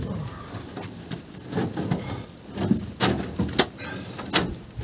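A string of irregular knocks and slaps in the boat as a large catfish is hauled up out of the hull, the loudest about three seconds in and again near the end.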